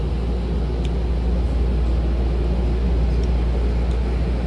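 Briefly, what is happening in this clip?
Inside an electric commuter train standing at a platform: a steady low hum of the car's equipment.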